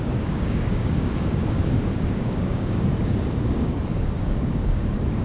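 Steady wind noise rumbling on the microphone, with sea surf washing underneath.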